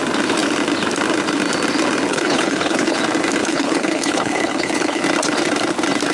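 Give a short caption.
Hard plastic tricycle wheels rolling over an asphalt path, a steady grinding rumble with scattered rattles and clicks from the tricycle.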